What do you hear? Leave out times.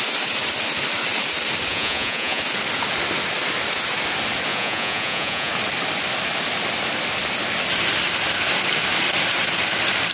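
Heavy rain pouring down steadily, a dense even hiss of drops on leaves and splashing on wet, puddled ground.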